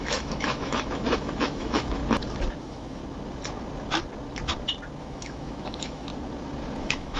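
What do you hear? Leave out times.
Close-miked eating: clusters of crisp crunches as thin chips are bitten and chewed, alongside softer chewing of chocolate cake.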